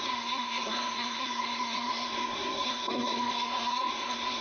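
Mini solid-state Tesla coil kit buzzing steadily with a screwdriver tip held near its top terminal, with one sharp crackle about three seconds in as a spark jumps.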